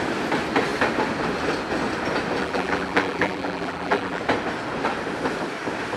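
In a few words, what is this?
train wheels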